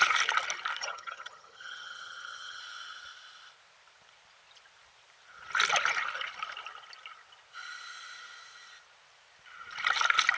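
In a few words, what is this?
water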